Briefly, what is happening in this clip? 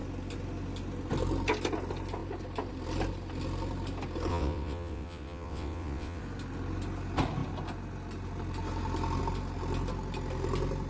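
JCB 3DX backhoe loader's four-cylinder diesel engine running steadily under working load, with a few sharp knocks as the backhoe bucket digs and dumps soil.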